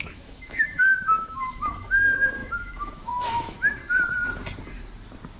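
A person whistling a short tune: about a dozen clear notes stepping up and down, from about a second in until shortly before the end, with a couple of brief knocks.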